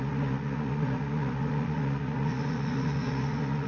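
A steady machine hum holding several fixed low tones, unchanging throughout.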